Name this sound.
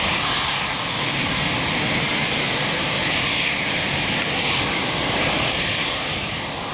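jet aircraft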